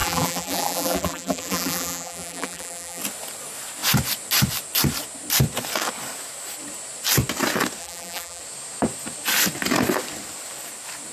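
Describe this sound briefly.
Irregular clusters of knocks and scrapes from manual building work with tools and materials, coming in short bouts, over a steady high-pitched hiss.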